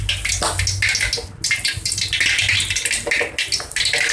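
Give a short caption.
Hot cooking oil sizzling and crackling as shrimp fritter batter (bakwan udang) deep-fries on a ladle in a wok.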